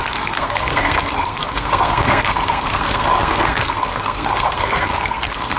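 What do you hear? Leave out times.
Dishwasher running, heard from inside the wash tub: water spraying and splashing steadily, with a constant hum underneath.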